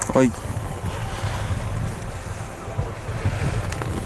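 Wind buffeting the camera microphone: a gusty low rumble throughout, with a brief spoken word near the start.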